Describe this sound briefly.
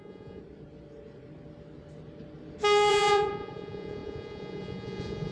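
Freight train approaching and passing, its locomotive's engine hum growing louder.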